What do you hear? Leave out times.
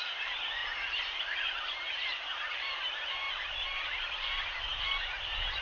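Great cormorant chicks begging for food: a dense chorus of many short, overlapping squeaky calls.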